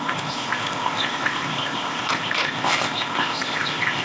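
Two sharp clicks in quick succession a little past two seconds in, from gear being handled at a backpack, over a steady high insect buzz and scattered short bird chirps.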